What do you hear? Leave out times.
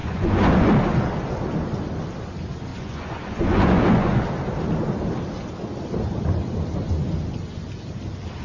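Heavy rain falling steadily.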